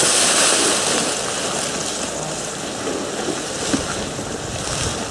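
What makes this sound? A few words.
wind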